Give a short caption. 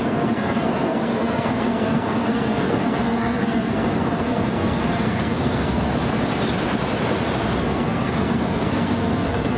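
Freight train of enclosed autorack cars rolling steadily past: steel wheels running on the rails, with a steady hum under the rolling noise.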